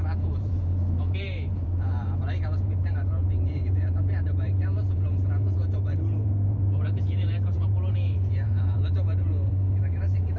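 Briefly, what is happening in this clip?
Honda Brio heard from inside its cabin while being driven at speed on a circuit.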